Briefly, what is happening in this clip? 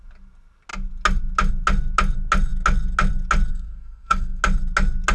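Ball-peen hammer striking a broken metal fog-lamp bracket to bend it flat.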